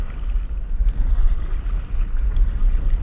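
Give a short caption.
Kayak paddle splashing in the water over a steady rumble of wind on the microphone.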